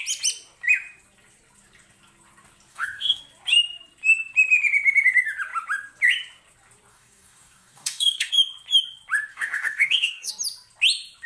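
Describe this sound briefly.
Caged male cucak ijo (green leafbird) singing in loud phrases. Each phrase is a fast run of short whistled notes that steps down in pitch.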